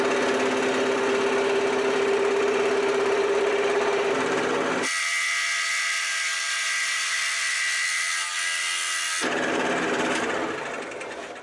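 Belt-driven P.S. Wood scroll saw running and cutting through 1½-inch-thick wood. It runs steadily and loudly. About four and a half seconds in, the sound abruptly thins to a higher whine for about four seconds, then returns and fades away near the end.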